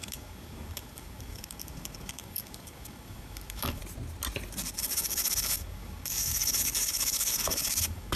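A metal pick ticking and scraping over the components of a small circuit board, then a toothbrush scrubbing the board in two stretches of quick bristle hiss from about four seconds in to near nine, with a few sharp clicks between, to clean the board.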